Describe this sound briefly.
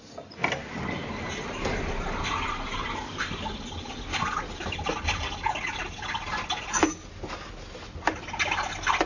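An aerosol hairspray can sprays.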